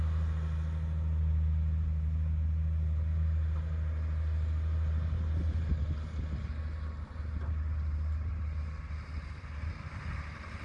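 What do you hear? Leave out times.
Dump truck engine running with a steady low hum as the truck drives off.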